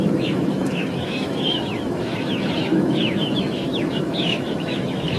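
Small birds chirping and twittering: many short, quick calls overlapping one another throughout, over a low, steady background hum.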